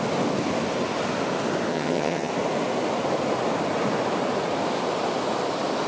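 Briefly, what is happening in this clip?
Ocean surf breaking and washing up a sandy beach: a steady, even rush of waves.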